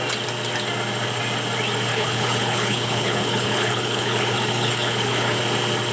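Metal lathe running steadily: a low hum with a steady high whine.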